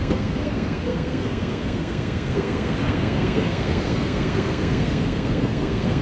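Pacific Ocean surf breaking on a sandy beach, a steady wash of waves, with wind rumbling on the microphone.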